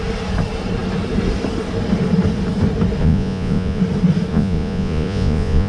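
Narrow gauge 2-6-2 steam tank engine running, heard from the footplate: a steady, dense rumble of the locomotive and track, with scattered clicks and a steady hum.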